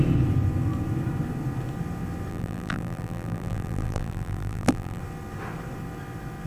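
Steady low rumble and electrical hum of the recording room, with three or four sharp clicks a little after the middle, the loudest about four and a half seconds in: computer mouse clicks while shapes are dragged in a drawing program.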